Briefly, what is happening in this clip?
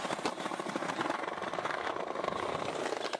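Skateboard wheels rolling and grinding over concrete, a steady rumble broken by sharp clacks of the board.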